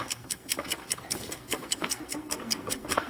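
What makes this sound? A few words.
slime mixer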